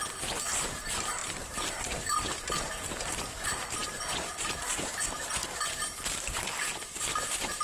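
Someone walking fast through dry, dead bracken and brush: dense, continuous crackling and rustling of dead fern stems, with irregular footfalls.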